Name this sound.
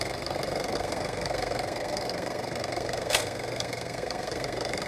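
motor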